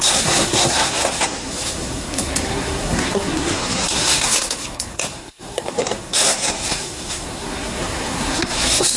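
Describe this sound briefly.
A metal hand scoop scraping up fresh concrete and pouring it into a steel slump cone: gritty rattling and scraping of wet aggregate in several short bursts.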